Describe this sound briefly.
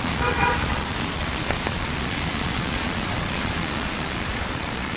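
Steady rain falling, with city traffic behind it.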